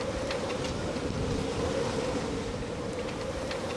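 Strong wind around a sailboat at anchor, heard from inside the cabin: a steady hiss with a constant hum and a few faint clicks.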